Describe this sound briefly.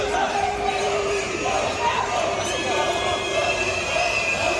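Futsal ball being kicked and bouncing on a hard indoor court, sharp knocks throughout, under the steady, repeating calls of voices in a large arena.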